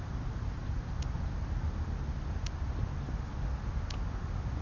Près de l'enclos des chevaux qui sont bien silencieux, le rythme des impulsions électriques.